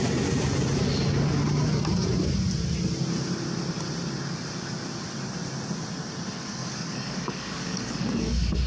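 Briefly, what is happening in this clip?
A motor vehicle passing close by.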